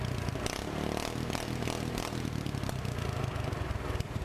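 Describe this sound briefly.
Small petrol engine of a motorised drift trike running steadily with a fast, even chugging.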